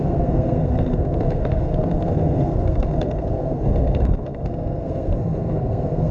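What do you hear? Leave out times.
Steady rumbling wind and road noise on a bicycle handlebar camera's microphone while riding, with faint ticks and rattles now and then.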